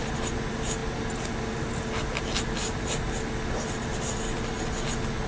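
Drawing instrument scratching on paper in short, faint sketching strokes, over a steady low hum.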